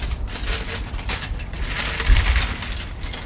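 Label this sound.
aluminium foil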